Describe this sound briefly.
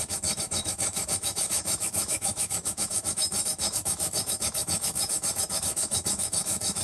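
Metal hand file rasping rapidly up and down in the exhaust port of a two-stroke engine cylinder, smoothing the rotary-cut marks left by grinding flat before sandpaper. The strokes run fast and even.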